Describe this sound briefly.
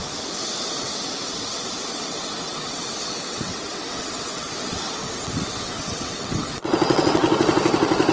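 Engine of a moving road vehicle, heard from on board with road and wind noise.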